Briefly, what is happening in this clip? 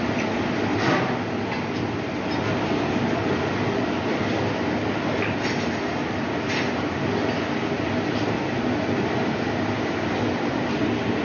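Cast-iron melting furnace (cupola) running, a steady rumbling rush, while molten iron pours from its tap spout in a shower of sparks.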